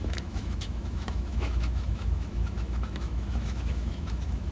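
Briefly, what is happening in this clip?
Hands working loose potting soil into a small plastic pot around an African violet plantlet.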